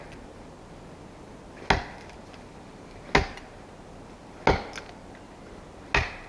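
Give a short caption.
Custom-made axe chopping into a log.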